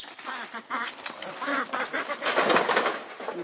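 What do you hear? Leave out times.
Macaques screaming: a string of shrill, high calls, each rising and falling.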